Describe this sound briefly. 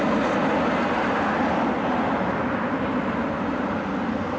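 Twin jet engines of a British Airways Airbus A320-family airliner at climb power just after takeoff.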